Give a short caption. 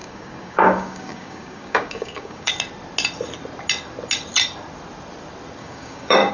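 Glass bowls, ceramic ramekins and a utensil clinking and knocking as ingredients are tipped and scraped into a food processor bowl: scattered single knocks.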